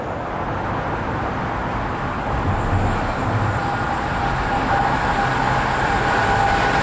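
Freight locomotive hauling a container train approaching on the line, its rumble growing steadily louder as it draws near. A faint steady whine comes in over the last few seconds.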